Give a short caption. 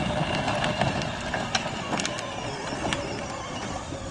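12-volt Kid Trax ride-on police car driving off: a steady whine from its electric drive motors and gears with tyre noise, growing fainter as it moves away, with a few sharp clicks along the way.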